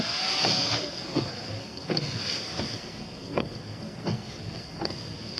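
Car cabin noise while driving: a steady hum of road and engine, with a short regular tick about every three-quarters of a second.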